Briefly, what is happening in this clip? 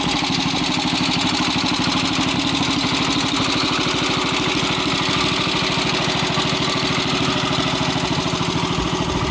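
John Deere 110 garden tractor's engine running steadily at constant speed through a tall upright exhaust stack, with a rapid, even firing beat.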